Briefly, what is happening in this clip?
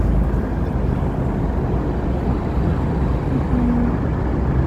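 Steady city traffic noise with a low rumble, picked up while riding along the street.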